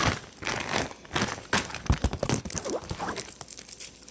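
Rustling and crinkling with scattered knocks and clicks close to the microphone, like wrappers and small things being handled.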